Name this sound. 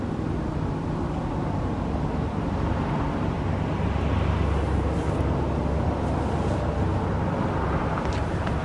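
siren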